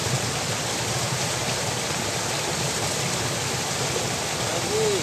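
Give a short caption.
Steady rush of water pouring out of a concrete culvert into an irrigation channel.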